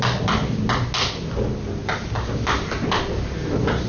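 Chalk tapping and scratching on a chalkboard as lines are written: a string of short, irregular taps, about ten in all, the loudest about a second in.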